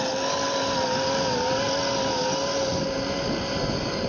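A Caterpillar 953C track loader running and driving away, with a steady whine that wavers slightly in pitch over the engine's low rumble.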